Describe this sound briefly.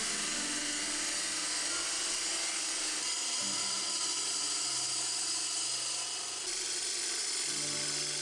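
Wood lathe spinning a movingui bowl blank while a gouge cuts into it, making a steady, rough, rasping hiss of shavings being peeled off over the hum of the lathe.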